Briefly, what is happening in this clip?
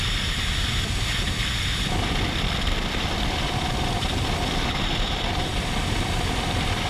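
Jump aircraft's engine and propeller droning steadily inside the cabin by the open door.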